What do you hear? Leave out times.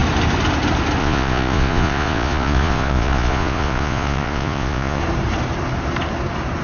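Airbus A320-family airliner jet engines.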